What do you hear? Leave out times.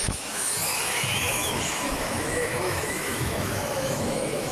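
Radio-controlled off-road buggies racing, their motors giving high-pitched whines that rise and fall as they speed up and slow down.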